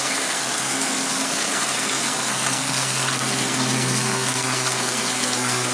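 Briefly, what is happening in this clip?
A small brook running and trickling, a steady rush of water.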